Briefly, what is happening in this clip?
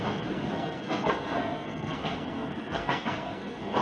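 Diesel railcar running on jointed single track.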